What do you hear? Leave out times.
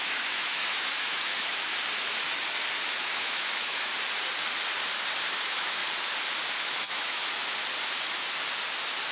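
Steady rushing hiss of a shallow stream cascading over flat rock, unbroken throughout.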